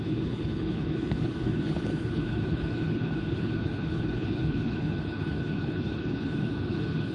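Steady low rumbling background noise with a faint high steady whine and no clear events, such as a fan or room hum picked up by a phone microphone.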